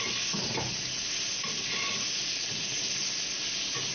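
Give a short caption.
Butter sizzling steadily in a black pan as a wild boar loin is basted with it, a spoon now and then knocking lightly against the pan.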